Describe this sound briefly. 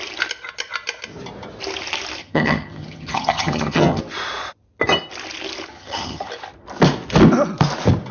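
A quick run of heavy knocks and clanks as chamber pots are stacked, set down and lifted from a rack. Mixed in are the slop and pour of liquid being emptied from them.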